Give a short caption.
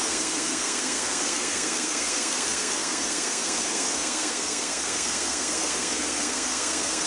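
Steady rush of spring water falling and running down a stone wall in a tunnel's water-curtain display.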